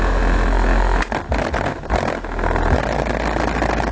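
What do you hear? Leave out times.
Two 10-inch Rockford Fosgate Punch Stage 1 subwoofers in a car playing long, held deep bass notes that step between pitches, with a few short breaks between them. They are heard from outside the car and are being broken in.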